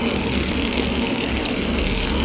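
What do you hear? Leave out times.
Small electric podiatry drill running steadily as it grinds down a corn on the sole of the foot, an even mechanical hum and hiss.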